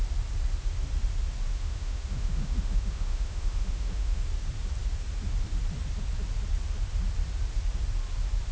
Marloes and St. Brides, UK - european storm petrel ...
Skokholm Island Bird Observatory ... storm petrel quiet calls and purrings ... lots of space between the calls ... lavalier mics clipped to sandwich on top of bag ... calm sunny evening ...
16 May, 23:00